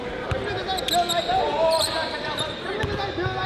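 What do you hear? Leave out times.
Basketball dribbled on a hardwood gym floor, the bounces echoing in a large hall under steady crowd chatter.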